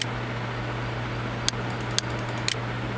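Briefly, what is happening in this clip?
Computer mouse button clicking.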